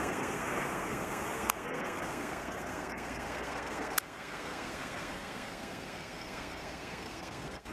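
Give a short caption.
Surf breaking and washing up a beach: a steady rush that swells and eases several times as the waves come in. A few brief sharp clicks cut through it.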